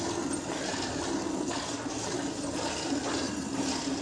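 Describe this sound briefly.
Hand-milking: jets of milk squirted from the udder into a steel bucket, a steady liquid spattering with small metallic ticks against the pail.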